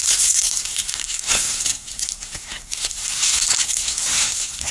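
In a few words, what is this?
floam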